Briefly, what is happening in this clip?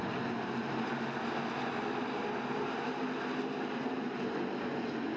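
A field of dirt-track stock cars running together, many engines going at once.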